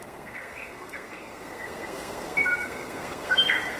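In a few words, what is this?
bird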